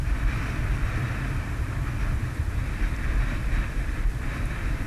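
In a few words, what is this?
wind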